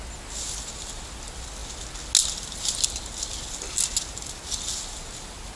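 A small wooden stick being cut with a knife: light scraping and a few sharp cracks as the wood gives, the loudest crack about two seconds in, with smaller ones following over the next two seconds.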